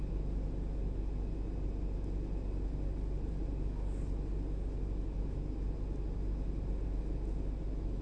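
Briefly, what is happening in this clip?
Steady low outdoor rumble with a few faint steady tones above it and no distinct events.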